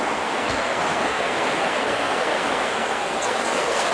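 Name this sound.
stream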